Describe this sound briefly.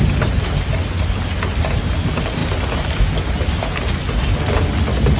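Thunderstorm: steady rain with individual drops ticking close by, over low rolling thunder that swells and fades several times.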